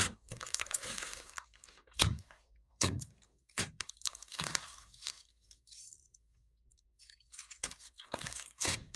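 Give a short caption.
Hands squeezing, kneading and poking a big mound of fluffy slime, giving dense runs of sticky crackles and pops. The crackling comes in uneven spells.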